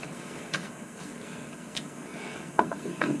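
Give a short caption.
Metal hand tool clicking against the nut that holds a PTAC fan blade on the motor shaft as the nut is tightened: a scatter of short, irregular metallic clicks.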